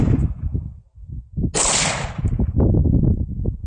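AR-15 rifle firing single shots about two seconds apart: a sharp crack about two seconds in and another at the very end, with the tail of the previous shot ringing out at the start. A low, uneven rumble fills the gaps between shots.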